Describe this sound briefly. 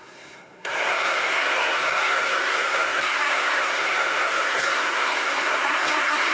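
Small electric grinder running, grinding acorns down to a fine powder.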